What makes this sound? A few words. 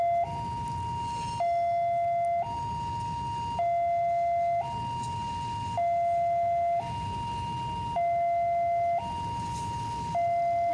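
level crossing alarm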